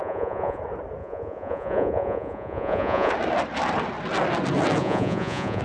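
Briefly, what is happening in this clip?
Saab JAS 39 Gripen single-engine fighter jet passing overhead.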